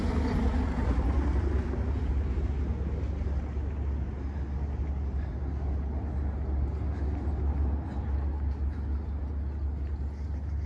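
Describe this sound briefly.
A car driving past on a cobblestone street.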